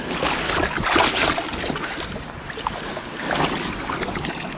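Shallow river water splashing and sloshing in a few surges as a hooked coho salmon is landed by hand while wading, with wind buffeting the microphone.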